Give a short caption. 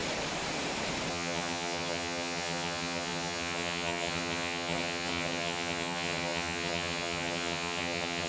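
Waterfall pouring down a rocky cliff into the pool below: a steady, unbroken rush of falling water.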